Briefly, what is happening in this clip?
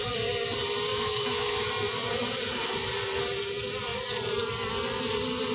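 Honeybee colony humming inside the hive: a steady, even buzz with a few held pitches that waver slightly.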